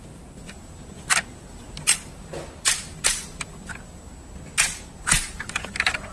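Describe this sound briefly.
Irregular small clicks and taps from die-cast metal model cars being handled: hinged doors clicking open and shut and the models knocking on a hard surface.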